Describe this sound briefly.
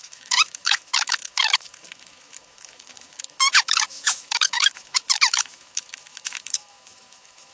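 Knife blade scraping the label and its adhesive off a hard disk's metal top cover, in three bunches of short squeaky strokes with pauses between.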